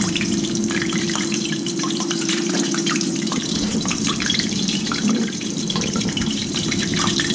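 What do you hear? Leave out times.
Cornmeal-coated pieces of shark sizzling in hot oil in a skillet: a dense, steady crackle over a steady hum.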